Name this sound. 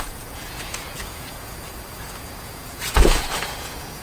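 impact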